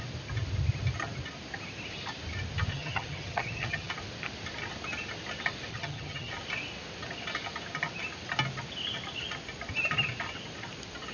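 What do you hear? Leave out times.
Kingfisher nestlings in an earthen burrow making faint scattered ticks and short high chirps.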